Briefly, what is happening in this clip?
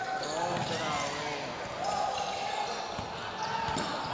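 A basketball being bounced and dribbled on a gym court, with players' and spectators' voices echoing in a large hall.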